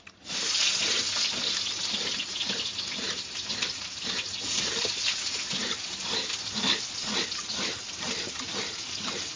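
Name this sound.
coconut grating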